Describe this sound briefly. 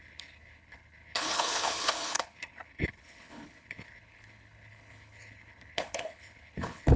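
Scattered plastic clicks, knocks and scrapes as the plastic housing of a Black & Decker Pivot handheld vacuum is handled and its screws are worked with a screwdriver.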